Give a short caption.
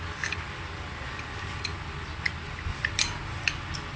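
Light metallic clicks and clinks as a scooter's front brake caliper and its bolts are handled and fitted together by hand.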